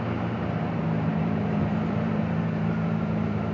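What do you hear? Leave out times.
Diesel engine of a Komatsu PC2000 mining excavator running steadily under load as it digs and swings.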